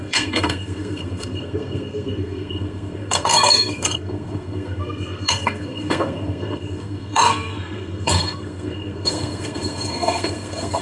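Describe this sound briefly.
Stainless steel kitchenware clinking.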